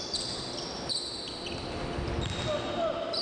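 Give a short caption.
Live pickup basketball game sound on a hardwood court in a large gym: a basketball bouncing, sneakers squeaking in short high chirps, and players calling out, all echoing in the hall.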